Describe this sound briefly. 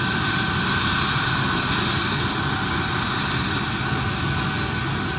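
MD900 Explorer helicopter's twin turbine engines running steadily: several high steady whining tones over a constant rush.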